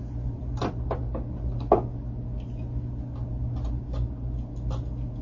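Small motorized display turntable turning, with a steady low hum and light, irregular clicks and ticks; the sharpest click comes about one and a half seconds in.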